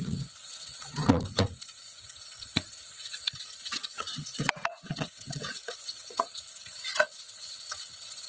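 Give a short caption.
Onion-tomato masala sizzling as it fries in a clay pot, stirred with a wooden spoon.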